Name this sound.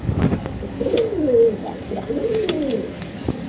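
pigeon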